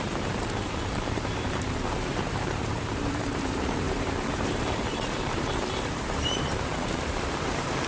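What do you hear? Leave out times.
Heavy rain pouring steadily, with a low rumble coming and going underneath.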